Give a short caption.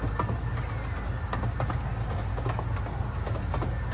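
Riding in an open carriage of a miniature railway train hauled by a small diesel locomotive built to look like a steam engine. A steady low rumble runs throughout, with frequent irregular clicks and clatter of the wheels on the track.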